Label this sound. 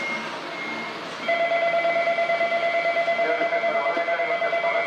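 departure bell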